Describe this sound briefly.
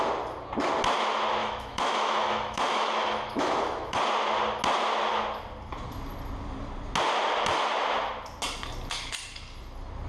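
Rapid pistol fire.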